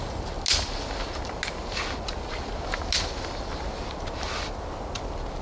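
Dry sticks being snapped by hand: three sharp cracks a second or so apart, the loudest about half a second in and about three seconds in, with lighter crackling of twigs between.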